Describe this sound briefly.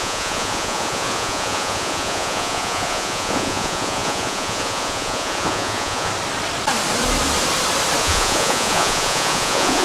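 Steady rush of water from the Cloud Forest dome's indoor waterfall and misting.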